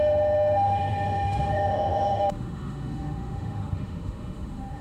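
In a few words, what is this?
train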